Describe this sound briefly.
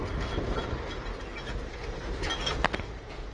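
Cab noise of an Isuzu FRR truck driving on a rough dirt road: the diesel engine runs with a steady low rumble.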